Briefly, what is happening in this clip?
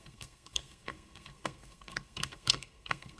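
Small Phillips screwdriver turning out a screw from a laptop's plastic screen bezel: an irregular run of light clicks and ticks from the bit and tool.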